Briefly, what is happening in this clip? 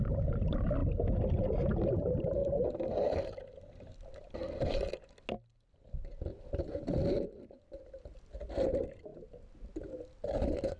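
Remora hull-cleaning tool scraping fouling off a boat's hull, heard underwater through a camera housing. Repeated scraping strokes with clicks and a low rumble, with two short pauses.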